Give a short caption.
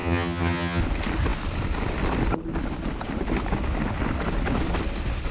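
Wind rushing and buffeting on the microphone of a camera carried on a moving mountain bike, a steady dense noise with heavy low rumble.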